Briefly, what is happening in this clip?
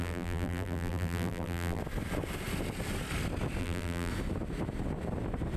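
Wind buffeting the microphone of a moving motorcycle, over a steady low rumble of engine and road noise.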